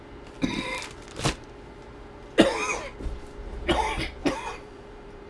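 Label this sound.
cough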